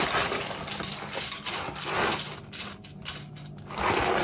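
Cereal flakes poured from a bag into a ceramic bowl: a dense rattling patter that thins to a few scattered clicks, then a louder crinkle of the cereal bag near the end.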